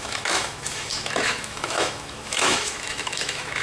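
Hardened fiberglass layup and the plastic film beneath it crackling and crunching in a series of sharp bursts as it is flexed and worked loose from a car fender.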